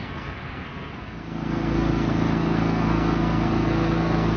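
Outboard motor on a small fishing boat, throttling up about one and a half seconds in and then running steadily at cruising speed, with water and wind noise over it.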